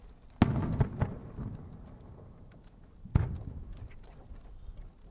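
Aerial fireworks booming: a loud boom about half a second in, a smaller one just after, and another about three seconds in, each trailing off in a long rumbling echo.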